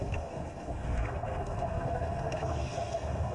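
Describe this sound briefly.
Underwater ambience picked up through a dive camera's housing: a steady muffled rumble and hiss.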